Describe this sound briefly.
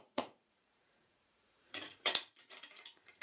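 A small spoon tapping fast against a glass jar.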